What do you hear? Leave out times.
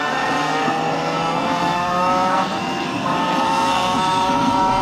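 Small two-stroke Goped engine with an expansion-chamber pipe under throttle.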